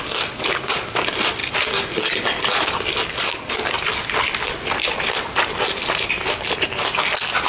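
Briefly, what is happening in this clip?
A person chewing crunchy food close to the microphone: a dense, irregular run of crisp crunches and wet mouth sounds.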